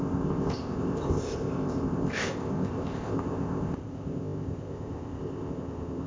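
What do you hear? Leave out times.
Steady machine hum in a forge shop while a screw press stamps a maker's touch mark into a knife blade.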